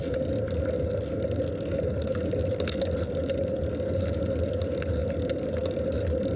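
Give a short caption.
Steady droning road and wind noise from a camera moving slowly along a paved road.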